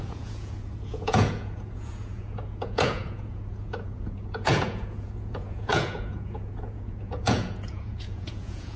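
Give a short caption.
Sharp clicks and knocks of metal fittings being set by hand on a Sysform D-50P paper drilling machine: the paper-table side guides and the square-bar gauge being slid and knocked into position.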